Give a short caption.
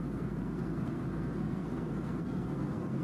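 Jet engine noise inside a Boeing 767-300's cabin at takeoff thrust during the takeoff roll and climb.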